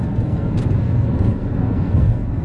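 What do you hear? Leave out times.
Cabin noise of a Renault Laguna III GT 180 (2.0 dCi diesel) cruising on the motorway: a steady low rumble of engine, tyres and wind.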